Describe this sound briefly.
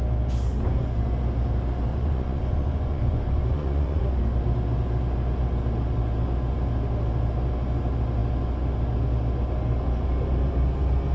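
Solaris Urbino 18 IV articulated bus with a DAF diesel engine and Voith Diwa 6 automatic gearbox, heard from the passenger cabin. It runs steadily at idle.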